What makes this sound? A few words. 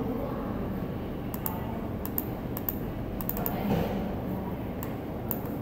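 computer mouse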